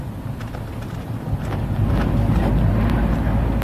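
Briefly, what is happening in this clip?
A motor vehicle running on the road, heard from on board.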